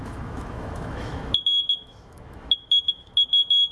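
Multimeter continuity beeper sounding through a repaired microwave-oven fuse: a high-pitched beep that stutters in quick pulses as the test probes touch the fuse ends, showing the fuse conducts again. Before it, a steady rushing noise cuts off suddenly about one and a half seconds in.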